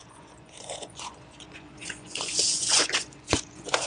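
Plastic shrink wrap on a gatefold LP jacket crinkling and rustling as it is worked loose, loudest in a burst about two and a half seconds in, with scattered crackles and a few sharp ticks.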